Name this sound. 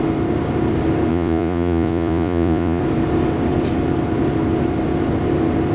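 machine hum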